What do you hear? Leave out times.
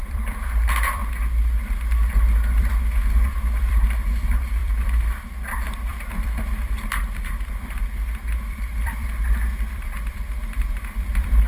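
Off-road 4x4 driving down a rough dirt track, heard as a steady low rumble through a hood-mounted camera, with wind buffeting the microphone and a few sharp knocks.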